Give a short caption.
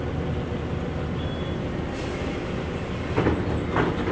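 Scania OSC11 11-litre six-cylinder CNG bus engine heard from inside the cabin, running steadily at low revs with a few sharp clicks.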